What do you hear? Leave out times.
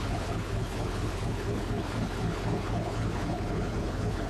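A boat's engine running steadily under way, a low constant hum, with wind on the microphone.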